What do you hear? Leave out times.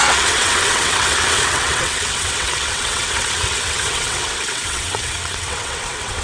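Hot oil sizzling steadily in a steel cooking pot as whole spices fry in it.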